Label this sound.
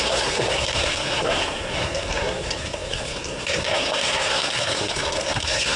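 water splashing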